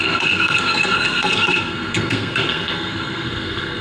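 A wire whisk stirring thickened béchamel sauce in a small saucepan, its wires clicking quickly and unevenly against the pan. The clicking stops about two and a half seconds in.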